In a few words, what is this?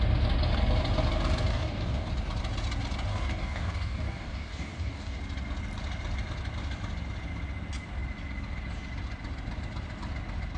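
diesel locomotive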